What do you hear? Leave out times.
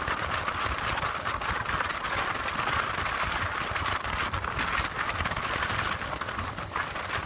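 Motorcycle riding at a steady road speed: an even rush of wind and road noise, with the engine running underneath.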